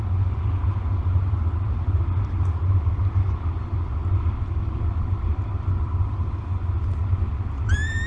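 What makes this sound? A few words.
peregrine falcon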